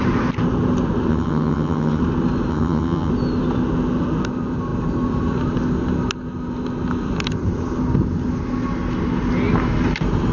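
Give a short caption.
City street traffic: a steady rumble of passing cars with a low hum underneath, broken by a few sharp clicks.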